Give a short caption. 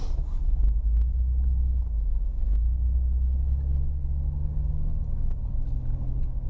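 Low, steady rumble inside the cab of a 1989 Chevrolet S-10 Blazer with its 4.3 V6, driving along a snowy trail.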